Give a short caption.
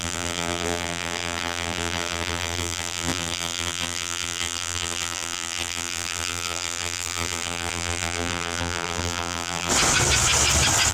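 American Flyer S gauge model steam locomotive running under power, its smoke unit giving a fast, even chuffing hiss over the rumble and clatter of wheels on the track.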